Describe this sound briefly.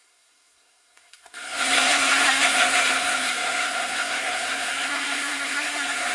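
Gas-powered ice auger drilling a hole through lake ice.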